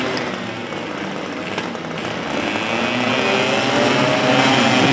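A grid of two-stroke Vespa racing scooters revving together and pulling away from a standing start. The engines climb in pitch and get louder over the second half.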